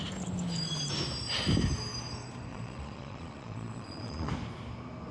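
Recycling truck slowing to a stop. Its engine note drops and its brakes squeal briefly, with a single low thump about one and a half seconds in, then the engine runs steadily at a lower pitch.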